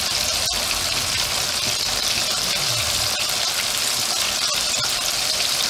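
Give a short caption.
Coated chicken strips deep-frying in hot oil: a steady sizzling hiss of bubbling oil with small scattered crackles.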